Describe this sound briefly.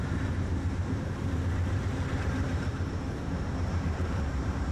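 Steady low engine rumble from an unseen vehicle, with a few low humming tones running through it.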